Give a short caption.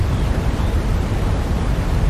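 Steady heavy rain: a dense, even hiss with no single drops or thunder standing out.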